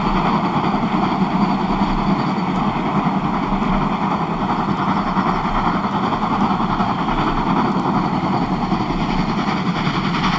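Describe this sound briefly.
German steam locomotive working hard up a rising gradient.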